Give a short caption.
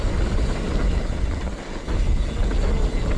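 Wind buffeting the handlebar-view camera's microphone as a full-suspension mountain bike rolls fast down a dirt forest trail, with a deep rumble of tyres and rattle from the bike that swells and dips with the terrain.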